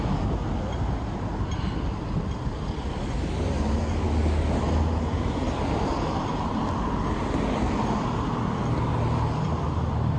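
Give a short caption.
Busy city street traffic: buses, taxis and cars running and passing in a steady, loud mix with a deep hum, and passers-by talking in the background.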